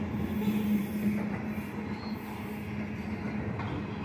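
Freight train's ethanol tank cars rolling past: steel wheels rumbling steadily on the rails, with a steady low hum.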